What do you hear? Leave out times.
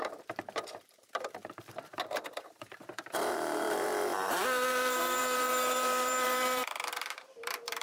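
Timber-frame building work: a string of knocks and clatters from hand tools and lumber.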